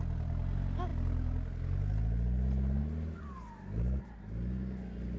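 Off-road 4x4 engine revving hard on a steep rocky climb, the revs flaring as the wheels spin in loose dirt. The engine note climbs, drops sharply about halfway, then climbs again.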